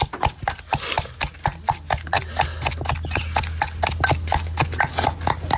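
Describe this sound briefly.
Pestle pounding wet chillies in a clay mortar.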